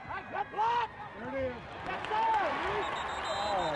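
Several voices shouting and calling out, overlapping, with no clear words: short rising-and-falling yells scattered through the moment.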